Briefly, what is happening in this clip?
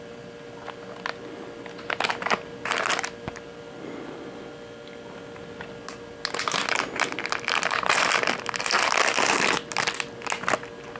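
Cardboard box of a Paqui One Chip Challenge being handled and opened, with scattered knocks and rustles.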